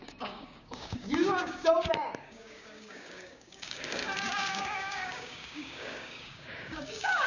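Voices without clear words: short vocal sounds, then in the second half a long drawn-out cry held for about three seconds over a steady hiss.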